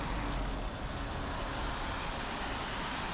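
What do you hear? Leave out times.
Riding noise of an electric bike on a wet road: steady rush of wind and tyre hiss.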